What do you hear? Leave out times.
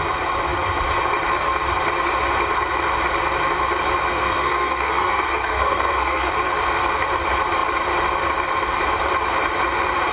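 Light Modified pulling tractor's engine idling steadily, heard close up from on board, with no revving.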